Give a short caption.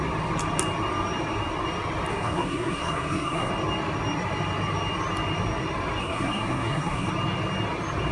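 Steady background hum of a workshop hall.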